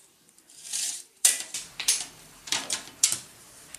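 Pieces of cut sheet glass clicking and knocking as they are handled on the workbench, about five sharp clicks, the first the loudest, after a short rustle of a paper sheet about a second in.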